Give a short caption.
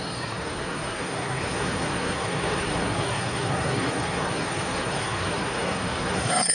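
A steady hiss.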